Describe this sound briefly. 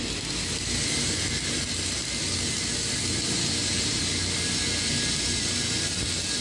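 Electric arc welding on heavy structural steel.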